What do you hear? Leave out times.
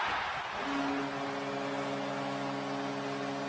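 Hockey arena goal horn signalling a goal.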